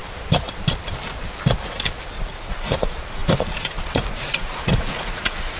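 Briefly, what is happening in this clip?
A small metal hand tool digging out a Dakota fire hole.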